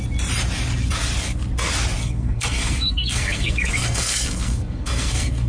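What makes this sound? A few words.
shovel in sand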